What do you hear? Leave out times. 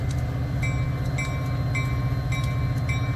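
A train running past with a steady low drone.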